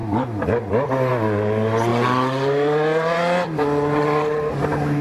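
Motorcycle engine accelerating through traffic. The revs climb steadily for about two seconds, then drop sharply at an upshift and hold steady.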